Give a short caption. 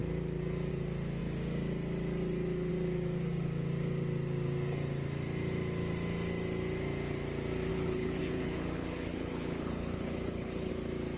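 Engine of a homemade dune buggy, built up to 67 hp, idling steadily.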